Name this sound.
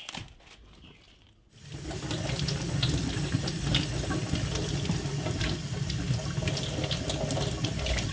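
tap, budgie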